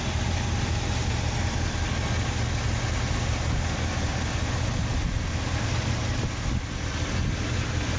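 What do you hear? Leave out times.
Carburetted Oldsmobile 5.0-litre V8 in a Chevrolet Caprice idling steadily, heard close from the open engine bay, with an even low beat and no revving.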